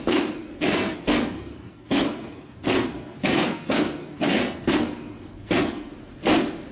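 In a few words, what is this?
drum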